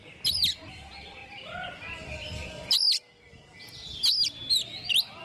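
Oriental magpie-robin singing: a string of loud, sharp whistled notes that sweep steeply up and down in pitch, about six of them with short gaps, over softer twittering behind.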